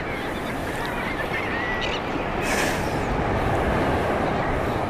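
Steady wind and water noise from open shallow surf, with a few faint, wavering bird calls about two seconds in.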